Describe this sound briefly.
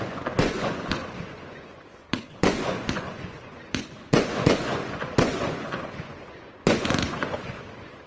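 Alpha Fireworks 'Ultra', a 20-shot 25 mm consumer firework cake, firing.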